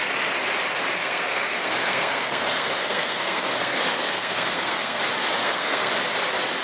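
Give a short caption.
Steady rain, with rainwater pouring from the top of an overflowing drainpipe and splashing down: an even, unbroken hiss of falling water.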